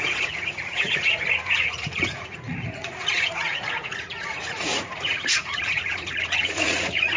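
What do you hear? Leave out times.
A cage of lovebirds chirping and chattering continuously, with many sharp ticks among the calls. A few soft knocks come as a hand works inside the wire cage.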